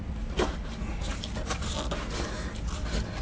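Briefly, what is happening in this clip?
Foam-core, wood-surfaced model airplane stabilizer being pushed along its support tubes, rubbing and scraping, with a few sharp knocks.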